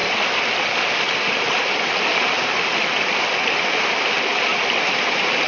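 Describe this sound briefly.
River rapids running fast over and around boulders: a steady, even rush of water.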